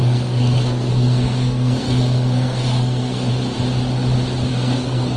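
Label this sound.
outboard motor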